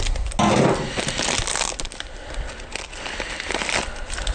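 Hands handling plastic fuel pump and tank parts: a run of crinkling, rustling and light clicks, busiest in the first two seconds, with scattered clicks after.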